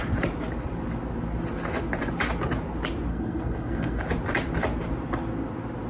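A deck of cards being shuffled by hand, with irregular light flicks and snaps of the cards.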